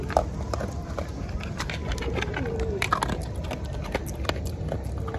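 Dog eating from a plastic bowl: scattered short clicks and crunches of chewing. A faint low cooing call sounds about halfway through.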